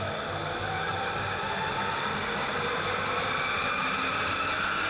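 Electric hub motor in the rear wheel of a Nyx e-bike, driven by an Adaptto controller, spinning the raised wheel up under throttle. Its whine rises steadily in pitch and grows louder as the wheel gathers speed.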